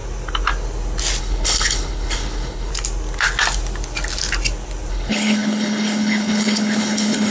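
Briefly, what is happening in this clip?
Irregular clicks and knocks of hard plastic as a hand handles a cat food puzzle toy, pressing on its rings and clear treat cups.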